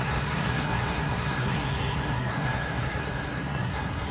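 Oliver 1550 tractor's gasoline engine idling steadily with an even, fast low pulse.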